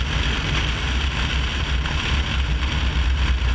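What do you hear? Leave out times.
Biplane's piston engine and propeller running steadily through the landing approach and onto the runway, mixed with loud wind rush over the nose-mounted camera.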